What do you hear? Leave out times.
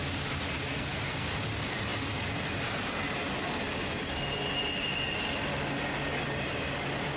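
Double-stack intermodal well cars of a CSX freight train rolling past close by: a steady rumble and rattle of steel wheels on rail, with high-pitched wheel squeal coming and going. The loudness dips briefly a few times as the cars go by.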